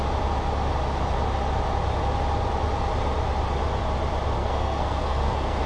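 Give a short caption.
Helicopter in steady cruise heard from inside the cabin: a constant low drone from the rotor and engine, with a steady higher tone above it.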